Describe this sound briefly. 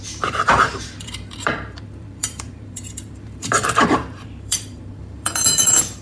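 Kitchen knife cutting a roasted chicken fillet on a wooden cutting board, the meat held with a fork: irregular scrapes and knocks of the blade on the wood, with light metal clinks of cutlery.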